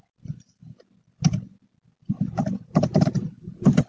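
Computer keyboard keystrokes, fairly faint: one key about one and a half seconds in, then a quick run of keystrokes over the last second and a half as a number is typed into a spreadsheet and entered.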